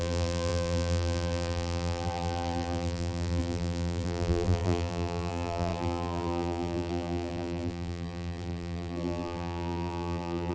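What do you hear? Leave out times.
Tokyo Metro 8000-series subway train running between stations, heard from aboard: a steady rumble of wheels on rail under several steady motor whines.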